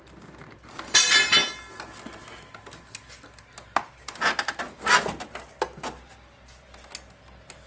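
Metal hand tools and parts clattering as they are handled and set down. About a second in there is one loud ringing metallic clash, followed by a run of scattered knocks and clinks.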